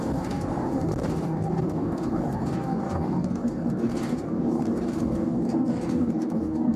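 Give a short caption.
Metro-Scania single-deck bus engine running while the bus is under way, heard from inside the passenger saloon. Its steady engine note shifts in pitch a few times.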